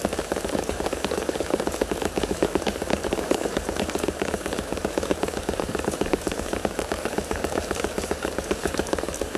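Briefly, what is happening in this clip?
Steady rain falling, a dense, even patter of many drops with no let-up.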